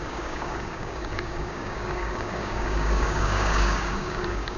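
Wind rushing over the microphone of a camera riding along on a moving bicycle, with steady road and traffic noise; the rumble swells about three seconds in.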